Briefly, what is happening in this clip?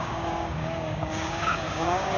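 Subaru Impreza GC8 competition car's flat-four engine revving hard up and down over and over as it is driven flat out through tight turns, with tyres squealing and skidding on tarmac.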